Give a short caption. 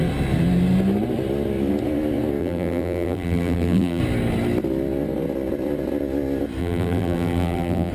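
1981 Can-Am MX-6B 400's two-stroke single-cylinder engine, heard from on board, revving up and dropping back again and again as the bike is ridden hard, its pitch climbing with each burst of throttle and falling at each gear change or roll-off.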